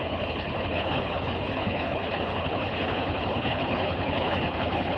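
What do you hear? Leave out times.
Escorts 335 tractor's three-cylinder diesel engine running under load as it drives a front-mounted reaper cutting wheat, getting louder as it draws near.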